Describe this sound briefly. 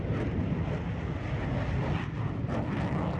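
F-22 Raptor's twin jet engines heard from the ground as the fighter climbs away.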